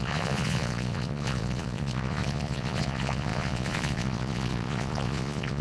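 A steady low motor hum, likely a boat engine, runs under water splashing and fish flapping in a net being hauled through the shallows. There are small scattered clicks and a short burst of splashing about half a second in.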